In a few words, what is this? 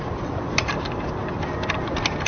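engine fittings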